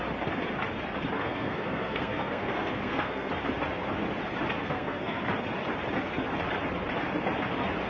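Heavy hail falling, a dense steady rattle of countless hailstones hitting the ground and nearby surfaces.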